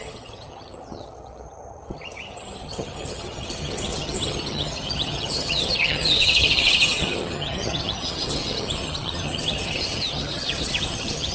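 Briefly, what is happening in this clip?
Birds chirping over a steady high insect buzz.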